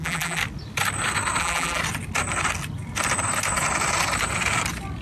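Brushless electric RC snowmobile fitted with wheels, driven in short bursts: a metallic rattling and jingling with a thin high whine, stopping and starting about five times.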